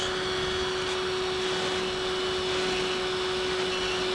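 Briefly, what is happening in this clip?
Stock Bixler 2 electric motor and propeller, heard from a camera on board the plane.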